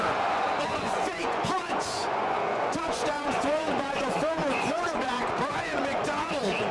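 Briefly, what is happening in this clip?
Game broadcast audio: a play-by-play announcer's excited voice calling the run without a break, over steady stadium crowd noise.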